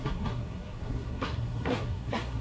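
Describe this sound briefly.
Thin plastic bags crinkling and rustling in short bursts as they are pulled open and filled, over a steady low hum.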